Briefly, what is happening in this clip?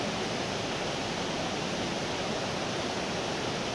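Water from a fountain's jets pouring and splashing steadily into its basin, a constant even rush.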